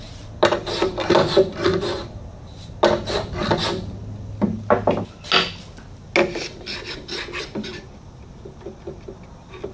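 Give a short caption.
Hand plane shaving a laminated hardwood blank, a run of quick scraping strokes in bursts with short pauses between them.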